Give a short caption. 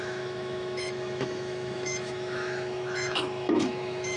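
Homemade 12 V DC blender.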